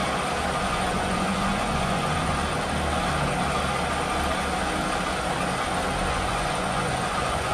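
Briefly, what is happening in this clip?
Metal lathe running, turning an aluminium Kawasaki Ninja R cylinder head while a carbide tool cuts its combustion dome.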